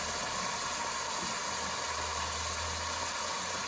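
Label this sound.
hot metal ball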